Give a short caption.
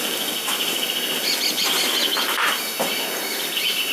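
A bird outside calling.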